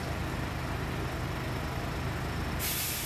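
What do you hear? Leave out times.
Large forklift's engine running steadily as it carries a heavy load forward.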